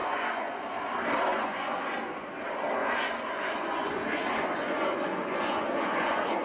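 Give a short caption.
Loud, steady jet engine noise from a Lockheed Martin F-22 Raptor's two Pratt & Whitney F119 turbofans as the fighter flies overhead, swelling and easing slightly.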